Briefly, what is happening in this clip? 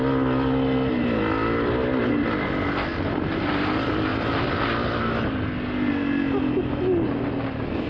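2023 Honda CRF250F's four-stroke single-cylinder engine running under a rider on a trail, its pitch climbing and falling several times as the throttle is worked.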